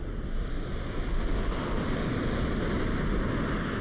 Sound of the waves, Binaural recordings, Zoom H4n+Rode NT4 + Soundman OKM II